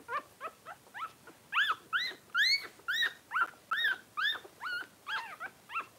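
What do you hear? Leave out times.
Newborn Cavalier King Charles spaniel puppies crying.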